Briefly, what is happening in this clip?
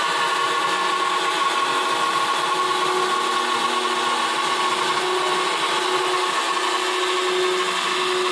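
Small CNC router's rotary-tool spindle running at high speed and cutting a white sheet: a steady, loud whine.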